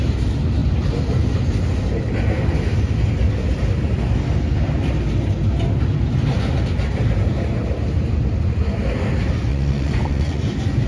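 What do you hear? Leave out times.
Ethanol tank cars of a freight train rolling past: a steady low rumble of steel wheels on rail, with scattered clicks and clanks from the wheels and trucks.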